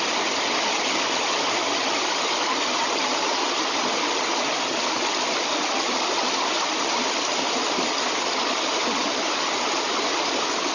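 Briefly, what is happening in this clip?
Shallow creek rushing over bedrock ledges and small cascades: a steady, full hiss of running water.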